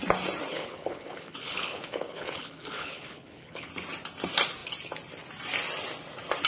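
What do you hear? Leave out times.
Hands mixing a dry, crumbly mixture of roasted flour, crushed makhana and nuts in a plate: an uneven rustling and crunching, with a few sharp clicks.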